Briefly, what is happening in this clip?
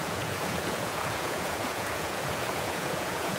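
Mountain stream running over a small cascade between boulders: a steady, even rush of flowing water.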